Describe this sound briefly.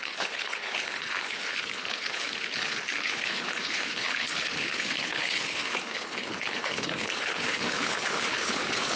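Rocky Mountain Instinct mountain bike rolling along a dirt trail: tyre crackle and gravel crunch with scattered sharp clicks and rattles. The noise builds gradually as the bike picks up speed.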